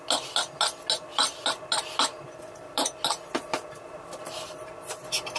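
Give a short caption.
A knife scratching as it saws through stacked layers of buttered yufka (phyllo) pastry in a metal baklava tray, the blade scraping along the tray.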